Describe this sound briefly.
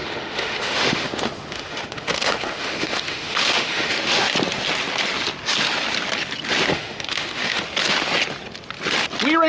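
Leafy broccoli plants rustling and crackling, with irregular sharp snaps and crunches as broccoli is cut and handled by hand, and footsteps in the crop row.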